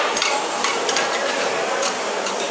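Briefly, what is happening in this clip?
Tomato and egg frying in a small stainless steel pan, a steady sizzle, while a utensil stirs them with scattered clicks and scrapes against the pan.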